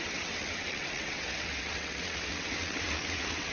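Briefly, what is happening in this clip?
Water spilling from a wooden flume onto an overshot waterwheel and splashing through its buckets, a steady rush.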